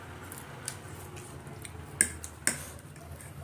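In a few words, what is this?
fork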